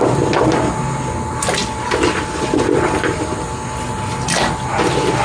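Chopped mango pieces being handled in a plastic bowl and dropped into an aluminium pot of water, a series of irregular soft knocks and clicks over a faint steady low hum.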